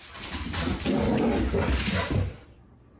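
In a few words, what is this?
dog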